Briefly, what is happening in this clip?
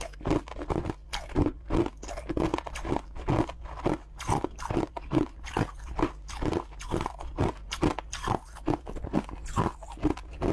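A person biting and chewing chunks of soft white ice, close to a clip-on microphone.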